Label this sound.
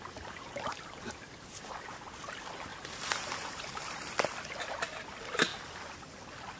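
water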